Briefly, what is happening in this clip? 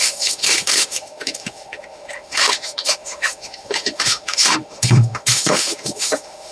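Plastic wrappers of Panini Select basketball card packs crinkling and tearing open as the packs and cards are handled, in sharp irregular crackles. A faint steady hum sits underneath.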